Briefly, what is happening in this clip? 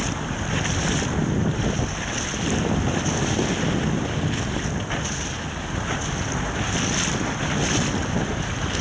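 Steady wind buffeting the microphone, with water splashing and lapping as a boat moves through choppy water.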